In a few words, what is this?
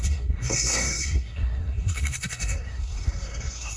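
goat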